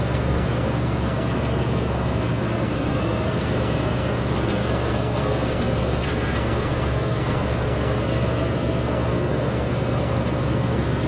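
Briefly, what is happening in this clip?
Mahindra tractor's diesel engine running steadily under load while pulling a chisel plow through hard, compacted ground, with a few brief knocks over the drone.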